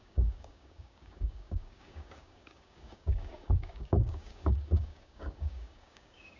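Irregular dull thumps and knocks with light rustling: fiberglass insulation batts being laid and pressed between wooden deck joists, with boots stepping on the deck frame.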